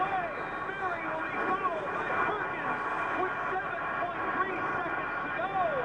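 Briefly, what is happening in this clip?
AM news radio playing in a vehicle cab.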